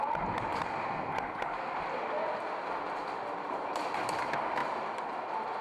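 Airsoft guns firing, heard as short runs of sharp clicks (a couple in the first two seconds, a quicker cluster about four seconds in), over a steady echoing din of a large hall with distant voices.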